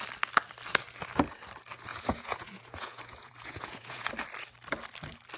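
Plastic shrink wrap on a Blu-ray case crinkling in the hands as it is picked at and peeled off, in irregular sharp crackles.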